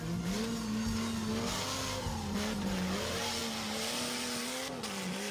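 Off-road buggy engine revving, its pitch rising and falling again and again as the vehicle slides through loose dirt, over a steady hiss of spinning tyres and flying dirt.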